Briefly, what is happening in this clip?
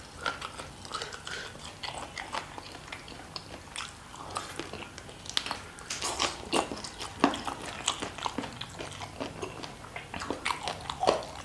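Close-up mouth sounds of eating spicy chicken feet: wet chewing, lip smacking and sucking on the soft bones, heard as a stream of sharp, irregular clicks and pops.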